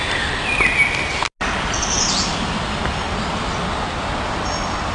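Outdoor woodland ambience with a steady background hiss and a few faint bird calls, high brief chirps among them. A click and a short break in the sound come about one and a half seconds in.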